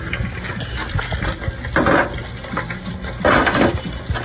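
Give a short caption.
Handling noise of a wire deep-fryer basket knocking and scraping as fried fish fillets are tipped out onto a foil tray.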